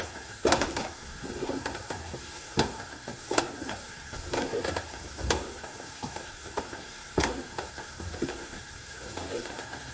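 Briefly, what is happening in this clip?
A wooden spoon stirring thick sesame-and-hazelnut zrir paste in a large aluminium pot, churning and scraping with irregular sharp knocks of the spoon against the pot's sides.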